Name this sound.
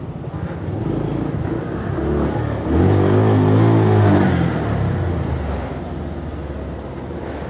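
motorcycle engine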